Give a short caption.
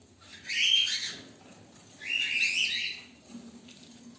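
Cockatiels chirping: repeated short, high calls coming in quick clusters, with a couple of brief pauses.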